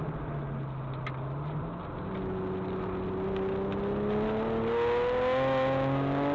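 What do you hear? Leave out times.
Twin-turbo flat-six of a Porsche 996 Turbo–based Gemballa GT600 Evo, heard from inside the cabin under hard acceleration on track. The engine note climbs steadily.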